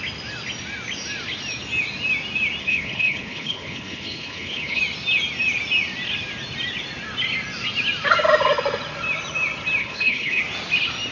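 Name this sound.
turkey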